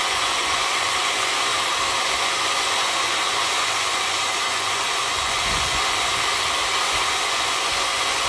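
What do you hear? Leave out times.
A few quiet knocks and scrapes.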